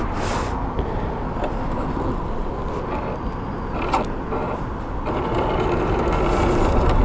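A heavy Suzuki Hayabusa motorcycle being walked backwards by hand with its engine off: mechanical ticking and creaking from the rolling bike, under a steady rumble of wind on the microphone.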